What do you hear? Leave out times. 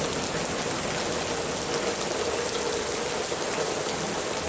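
Heavy rain falling steadily on the ground, with rain also striking the camera.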